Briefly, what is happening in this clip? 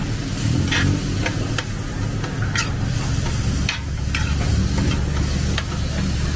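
Two metal spatulas scraping and clinking on a large flat steel pan as Pad Thai noodles are stir-fried, with a frying sizzle.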